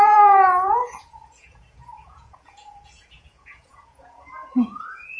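Baby's long, high-pitched squeal held at a steady pitch, breaking off about a second in. After it come only faint small sounds and a short knock near the end.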